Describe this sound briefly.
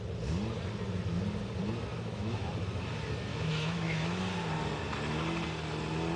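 Rally car engines at a start line, revving and idling.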